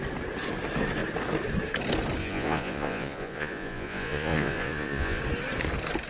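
Mountain bike ridden over a rough trail: steady tyre noise with frequent short rattles and knocks from the bike over bumps.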